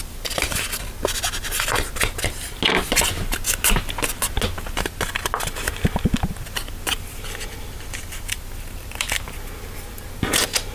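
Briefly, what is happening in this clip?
Paper being cut with scissors.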